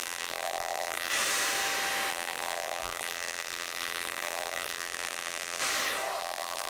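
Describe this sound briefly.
Revlon hair dryer blowing, a steady rush of air with a motor whine, blowing on a long beard.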